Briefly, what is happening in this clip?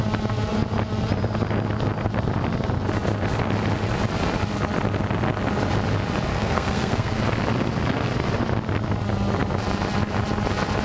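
Quadcopter drone's electric motors and propellers spinning up for takeoff.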